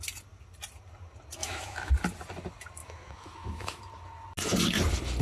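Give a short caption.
A kitchen knife cutting garlic cloves coarsely on a board.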